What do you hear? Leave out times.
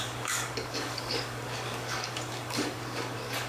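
Lay's Fried Pickle with Ranch potato chips being chewed close to the microphone.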